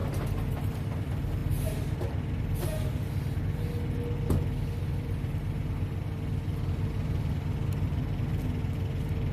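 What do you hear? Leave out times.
Freightliner semi truck's diesel engine running steadily as the truck is pulled forward on its chained drive tires.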